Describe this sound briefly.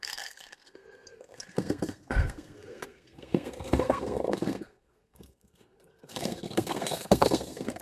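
Fishing lures and tackle being handled: irregular rustling, scraping and small clicks as large soft-plastic pike baits and their rigged hooks are picked up and laid out, in short bursts with pauses between.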